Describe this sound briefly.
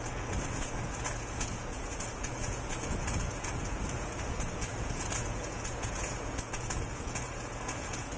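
Electric arc welding on a large spiral steel pipe: the arc crackles and sizzles steadily, with irregular louder pops, over a low steady hum.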